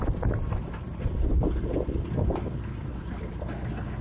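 Tossa motorbike riding along a road: steady engine and road rumble with wind noise, and knocks and rattles from the bumpy ride over the first couple of seconds before it settles to an even run.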